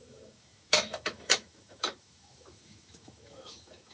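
A few quiet clicks and pops, a cluster about a second in and one more near two seconds: lips smacking on the stem as a freshly lit tobacco pipe is puffed.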